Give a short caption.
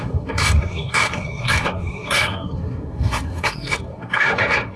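Hand ratchet clicking in quick repeated strokes as a fitting on the Foxbody Mustang's rear axle housing is turned.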